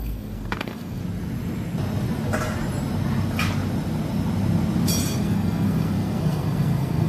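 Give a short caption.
A hammer striking a steel drift to knock a bearing out of a Yamaha X-Ride scooter's final-drive gearbox cover.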